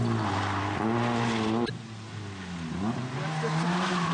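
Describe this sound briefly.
Fiat Cinquecento rally car's engine revving hard, pitch rising and falling with lift-offs and gear changes.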